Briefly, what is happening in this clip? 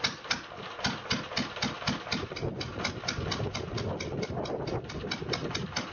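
1931 Conord F2 single-cylinder petrol stationary engine running just after a start.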